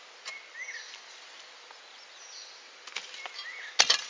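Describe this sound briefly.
A blade chopping on wood.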